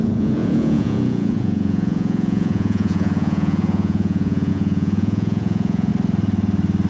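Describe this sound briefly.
2013 Yamaha Cygnus-X SR scooter's single-cylinder four-stroke engine idling steadily through a Realize Racing aftermarket muffler, with voices now and then in the background.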